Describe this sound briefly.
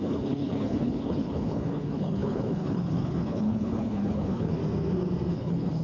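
Motorboat engines running, their pitch drifting slowly up and down, over a haze of wind and surf noise.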